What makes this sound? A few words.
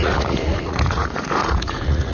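footsteps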